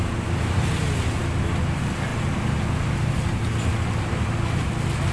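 Speedboat engine running steadily under way, a low even drone, with wind and water hiss on the microphone.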